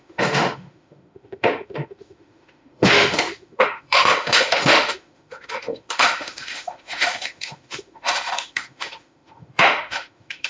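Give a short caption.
Plastic shrink-wrap and cardboard packaging of a sealed hockey card box being torn open and crinkled, in short irregular spells of rustling with a couple of sharp knocks.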